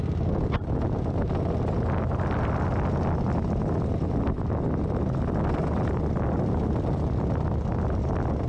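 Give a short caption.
Kawasaki Vulcan 900 V-twin engine running steadily as the motorcycle cruises slowly, with wind noise on the microphone.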